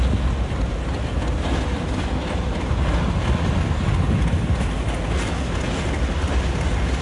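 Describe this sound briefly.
A slow train passing: a steady low rumble with no break, with some wind noise on the microphone.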